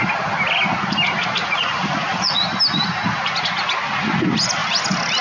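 Brown thrasher singing: a run of short, varied phrases of chirps and whistles with brief gaps between them, one phrase given twice in a row about midway.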